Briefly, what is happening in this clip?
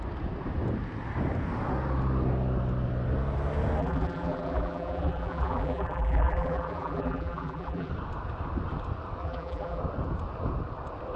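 Wind buffeting the microphone on a moving bicycle, with motor vehicles passing on the road.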